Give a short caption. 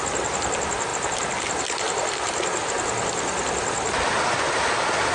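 Ginger-garlic paste and whole spices sizzling in hot oil in a pot over a campfire, with a steady high insect trill behind.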